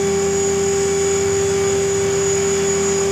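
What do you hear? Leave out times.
Align T-REX 500 electric RC helicopter hovering: a steady whine from the motor and gears over the whoosh of the rotor blades.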